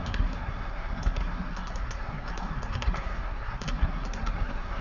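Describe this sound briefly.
Computer keyboard keys and mouse buttons clicking irregularly as the computer is worked, over a steady low electrical hum.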